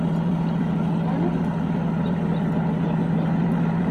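Small fishing boat's engine running steadily with an even, low hum.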